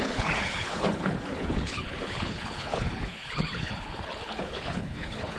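Wind buffeting the microphone, with sea water slapping against a small aluminium boat's hull in irregular gusts.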